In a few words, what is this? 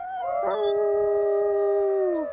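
wolf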